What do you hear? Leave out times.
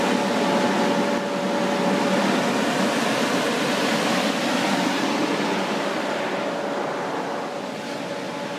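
Tractor-towed Air-O-Fan GBR36 tower airblast sprayer running with its fan at low speed, together with the tractor's engine.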